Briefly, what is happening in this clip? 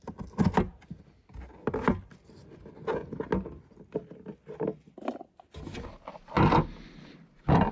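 Knife chopping baby red potatoes on a plastic cutting board.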